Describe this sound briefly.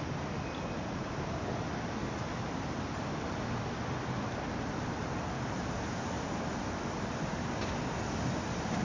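Light city traffic on wet roads.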